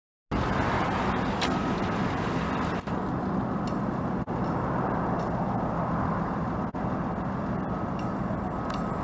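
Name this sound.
traffic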